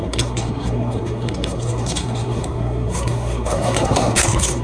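Small cardboard cosmetics box being handled and opened to get a lip tint out: faint rubbing and scraping of paperboard with a few light ticks, then a busier stretch of scraping and a sharp click about four seconds in.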